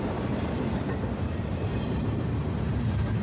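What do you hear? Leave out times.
Double-stack container well cars of a CSX intermodal freight train rolling past: a steady rumble of steel wheels on rail.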